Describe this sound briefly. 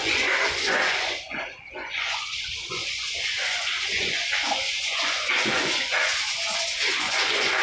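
Young pigs in a pen snuffling and rooting.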